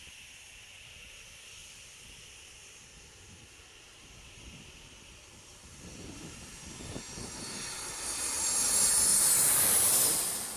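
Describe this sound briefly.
Twin-engine jet airliner on final approach passing low overhead.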